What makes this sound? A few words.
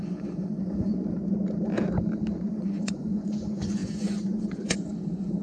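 fishing reel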